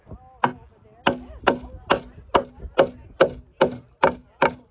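Claw hammer driving nails into a heavy wooden bracket: a steady run of about a dozen sharp blows, roughly two and a half a second, starting about half a second in.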